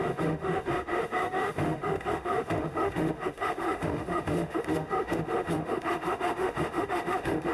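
Japanese pull saw ripping a wooden board along the grain with its coarse rip teeth, in a quick, even back-and-forth rhythm of rasping strokes.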